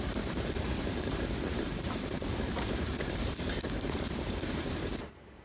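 Wood fire crackling and rushing in a small metal box stove, with frequent sharp pops. It cuts off abruptly about five seconds in, leaving near silence.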